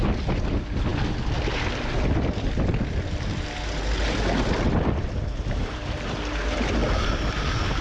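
Wind buffeting the microphone in uneven gusts, over a heavy low rumble and the rush of the sea against the boat.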